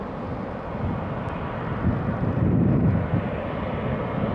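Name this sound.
jet airliner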